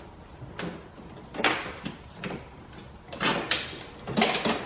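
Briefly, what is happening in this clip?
Hands working on the car's interior trim and wiring.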